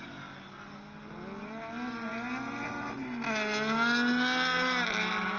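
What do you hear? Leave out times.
Racing car engines revving hard and climbing through the gears, the pitch rising and falling with each shift.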